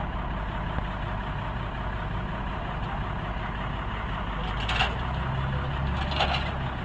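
A heavy truck's engine idling steadily, with two brief higher-pitched noises about two-thirds of the way in and again near the end.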